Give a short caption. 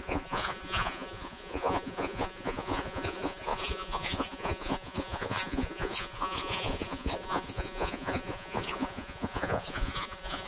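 Chewing and crunching of maple butter garlic fried chicken: a dense run of small crackles and wet mouth clicks as the coated chicken is bitten and chewed.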